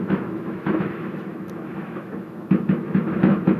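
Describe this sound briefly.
New Year's fireworks going off, a dense run of bangs and crackling reports.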